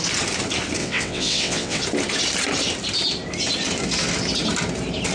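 Juvenile green leafbird (cucak hijau) fluttering and flapping its wings inside a bamboo cage while a hand reaches in to catch it, with irregular rustling and scratching against the bars.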